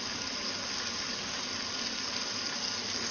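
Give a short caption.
Chicken pieces and chopped onion sizzling as they brown in a pot.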